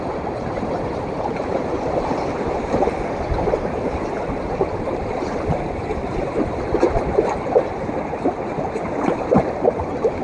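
Steady wash of moving water, with scattered brief knocks or splashes, the strongest about two-thirds of the way through and near the end.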